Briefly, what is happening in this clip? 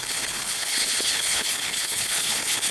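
MIG welding arc on aluminum run on DC negative (reversed) polarity, an even crackling hiss. The wrong polarity gives no cleaning of the oxide layer, so the wire drops as globs that do not fuse to the plate.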